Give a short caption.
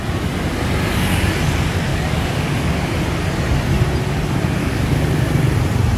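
City street traffic.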